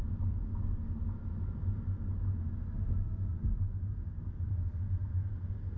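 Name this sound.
car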